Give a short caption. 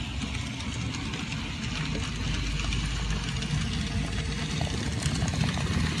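N gauge model train running: a steady small-motor hum with a light rattle of wheels over the track.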